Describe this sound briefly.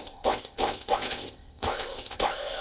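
Small electric motor of a remote-controlled crane jogged in a dozen or so short bursts, each a brief whine that rises and falls in pitch, while the up/down and in/out controls are tried out.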